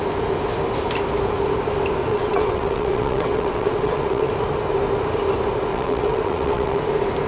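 Dry green tea leaves pushed with a bamboo tea stick off a ceramic tea scoop into a heated clay roasting pot: faint, crisp scattered clicks and rustles in short clusters from about one and a half seconds in, over a steady hum.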